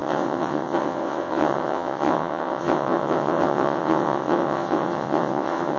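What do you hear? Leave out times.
Parai frame drums beaten fast with sticks in a dense, loud rhythm.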